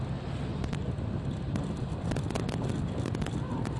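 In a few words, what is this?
firecracker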